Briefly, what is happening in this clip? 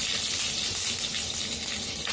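Beaten eggs poured into hot oil and chopped garlic in a nonstick frying pan.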